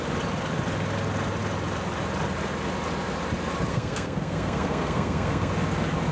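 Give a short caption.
Diesel engines of asphalt-paving machinery running steadily: a tracked asphalt paver laying asphalt, with a road roller at work. The engine note shifts abruptly a few times.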